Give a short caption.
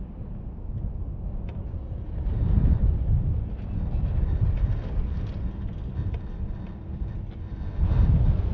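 Low rumble of a ride on a Doppelmayr detachable chairlift, with wind on the microphone and a few light clicks from the haul rope and grip running over the tower sheaves.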